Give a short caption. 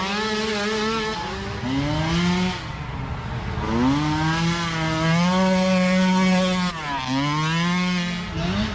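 Small micro-ATV race quad engines revving up and down as the riders open and close the throttle through a trail section.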